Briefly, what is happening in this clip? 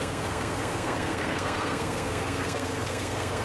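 Hydraulic demolition hammers on Caterpillar excavators pounding a concrete bridge in rapid, repeated blows over the steady running of the diesel engines. The hammering comes in spells.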